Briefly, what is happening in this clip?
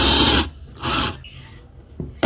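Parkside cordless drill-driver driving screws into a wooden batten, in repeated bursts of motor whine that rise in pitch as the trigger is squeezed.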